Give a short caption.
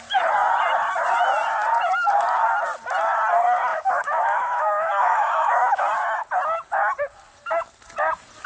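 Several young hounds baying together, their voices overlapping in a continuous chorus.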